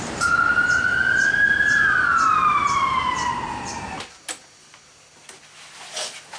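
A single siren wail over a steady rushing noise. It rises for about a second and a half, then falls slowly. Both cut off suddenly about four seconds in, leaving a quiet room with a few faint taps.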